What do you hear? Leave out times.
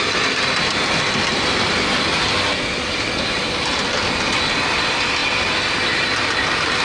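OO gauge model steam tank locomotive (Sonic Models Robinson A5) running along the track: a steady motor whine and hum with light clicking of the wheels over the rail joints.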